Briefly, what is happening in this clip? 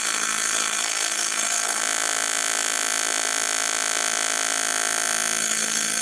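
AC TIG welding arc on aluminum, set to about 120 Hz AC with 73% negative balance.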